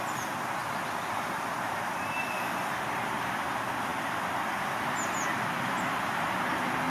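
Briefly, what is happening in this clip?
Steady outdoor ambience, an even rushing background noise.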